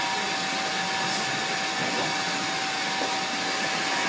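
Steady rushing hiss with a faint, continuous high tone running under it.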